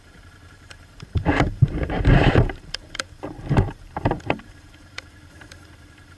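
Camera handling noise: a second or so of rustling and scraping with sharp knocks, the loudest about one and a half seconds in, then a few shorter rubs and clicks as the camera brushes against a rain jacket and helmet. A faint steady hum runs underneath.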